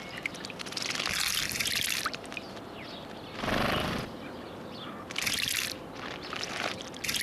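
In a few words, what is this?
bird bathing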